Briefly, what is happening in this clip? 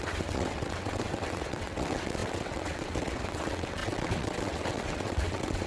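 Dense, continuous barrage of fireworks from a Russo Fireworks display: rapid overlapping bangs and crackling with no pause.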